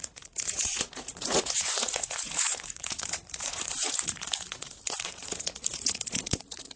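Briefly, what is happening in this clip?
Foil wrapper of a Pokémon trading-card booster pack crinkling and crackling continuously as it is handled and pulled at to get it open.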